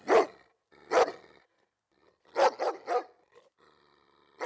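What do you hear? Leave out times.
A dog barking in short, sharp barks, some single and some in quick runs of two or three, with silent pauses between them.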